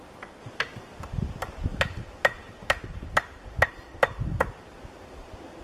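Hand hammer striking a metal tool on a wooden sawhorse: about ten sharp blows, roughly two a second, each with a short metallic ring. There are dull low thuds between some of the blows.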